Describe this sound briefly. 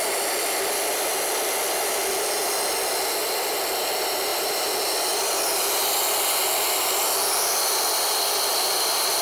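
TERRABLAST single-nozzle dust suppression device running on compressed air and water: a loud, steady rush of air atomising the water into a fine mist.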